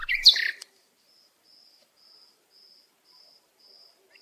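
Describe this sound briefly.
A songbird singing.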